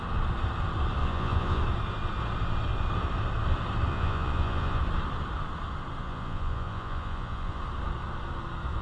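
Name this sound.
motorcycle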